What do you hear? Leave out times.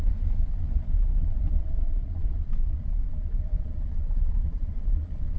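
Car rolling slowly over a cobblestone street: a steady low rumble from the tyres and running gear.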